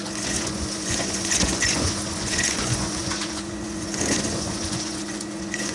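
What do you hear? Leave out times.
Vacuum cleaner running with a steady motor hum, its metal wand sucking at carpet debris.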